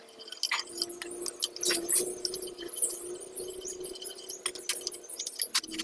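Light, irregular metallic clicks and clinks of a hand wrench on a long socket extension working bolts on the underside of a Perkins four-cylinder diesel engine during crankshaft removal, over a faint steady hum.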